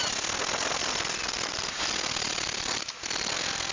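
Crosscut saw cutting through a buckeye log by hand: steady rasping back-and-forth strokes, with short breaks a little under two seconds in and about three seconds in.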